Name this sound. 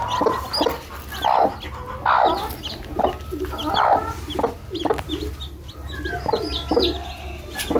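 hen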